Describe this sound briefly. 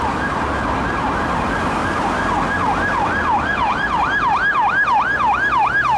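UK police Peugeot 308 patrol car sirens.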